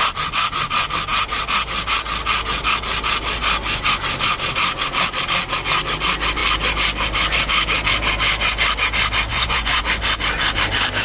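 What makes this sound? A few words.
hand saw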